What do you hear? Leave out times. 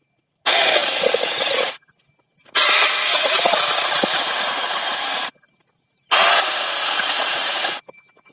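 IBELL angle grinder fitted with a chainsaw attachment, cutting through a log.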